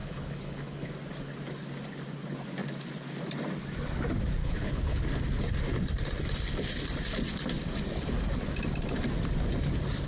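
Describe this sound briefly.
Wind buffeting the microphone of a camera aboard a small sailing dinghy under way, with the hiss of water and air around the boat.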